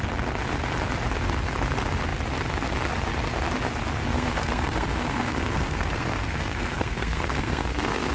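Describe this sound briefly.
Steady rain falling, a constant hiss of drops with a low rumble underneath.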